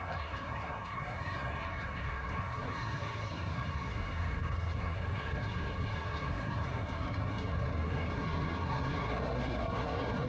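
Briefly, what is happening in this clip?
EMD F40PH diesel locomotive and bilevel commuter coaches approaching and rolling past, growing steadily louder as the train draws near.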